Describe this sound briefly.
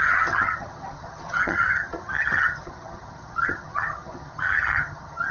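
Young turkeys trilling as they feed on fresh grass.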